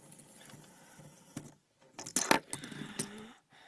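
Fidget spinner being handled close to the microphone: faint rustling, then a few sharp clicks and a small clattering rattle about two and a half seconds in.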